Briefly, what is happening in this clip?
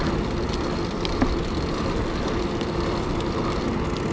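Early-1990s Bianchi Alante mountain bike riding along.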